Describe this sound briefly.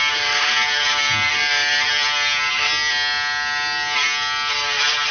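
Braun Series 6 electric foil shaver running steadily as it is moved over thick stubble of a few days' growth: a constant hum with a hiss of the cutting head over it.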